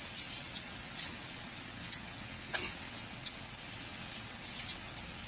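Steady high-pitched drone of insects, one unbroken shrill tone that does not vary. There is a faint tap about two and a half seconds in.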